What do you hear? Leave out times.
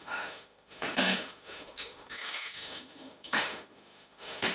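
Metal forks and spoons clinking and scraping on plates during a meal, in irregular clicks.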